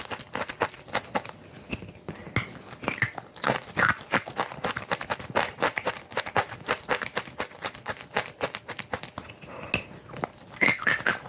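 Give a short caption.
Close-miked biting and chewing of chalk chunks set in a wet clay paste: a steady stream of crisp crunches and clicks, with several louder bites along the way.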